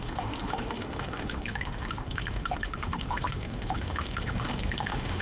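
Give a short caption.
Water falling from a PVC pipe outlet into a small garden pond, trickling and splashing steadily with many small splashes.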